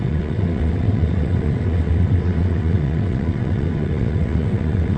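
Steady road and engine noise of a car driving along a street, as heard from inside the moving car.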